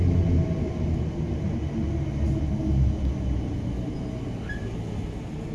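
Southern Western Railway Class 455 electric multiple unit moving slowly alongside the platform, a low steady rumble that gradually gets quieter.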